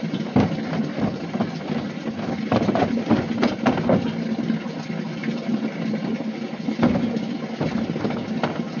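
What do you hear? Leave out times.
Steady sound of running water.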